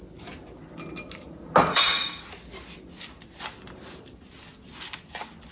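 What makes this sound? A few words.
spoon and hands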